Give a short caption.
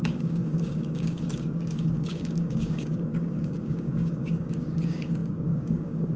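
A steady low hum in the room, with scattered small clicks and ticks from a precision screwdriver and small drone parts being handled.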